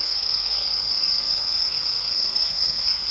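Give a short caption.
Meadow insects singing in the grass: one steady, unbroken, high-pitched trill with no pauses.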